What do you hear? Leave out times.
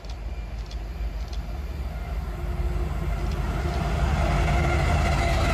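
A Colas Rail Freight Class 70 diesel locomotive.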